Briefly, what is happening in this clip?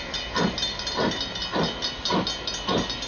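Steam locomotive working slowly.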